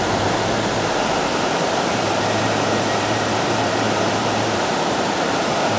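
Steady rushing of river water over a rocky riffle, with a faint low hum coming and going.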